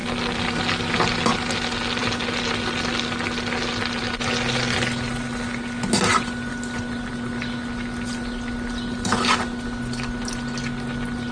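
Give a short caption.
Meat and broth sizzling faintly in a pan over a steady hum.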